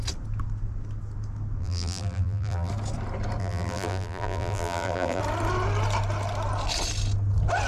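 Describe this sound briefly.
A 1/10-scale Traxxas TRX4 rock crawler with a Fusion SE 1800KV brushless motor running at crawling speed: a steady low motor and drivetrain hum that dips a few times as the throttle eases. Over it, the tyres and chassis scrape and click against the rock.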